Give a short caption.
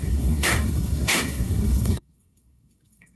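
Bathroom tap running into a sink while hands are lathered and rubbed under the stream, with splashing and drips.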